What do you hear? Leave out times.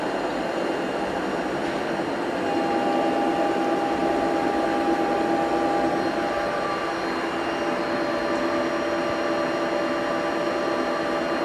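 CNC vertical milling machine running, its spindle turning an end mill through a metal block: a steady machining drone with several held tones that shift a few times as the cut goes on.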